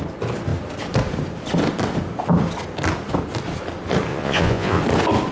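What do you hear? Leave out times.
Boxers' gloved punches thudding and their feet stepping and shuffling on the ring canvas during an exchange.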